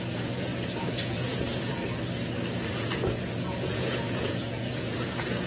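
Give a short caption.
Plastic Easter grass crinkling and rustling as handfuls are pulled apart and stuffed into plastic baskets, over a steady low hum.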